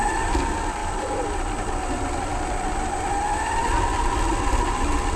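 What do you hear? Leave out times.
Electric motor and drivetrain of a Traxxas X-Maxx RC monster truck, heard through its onboard camera: a whine that rises and falls in pitch as the throttle changes, several times.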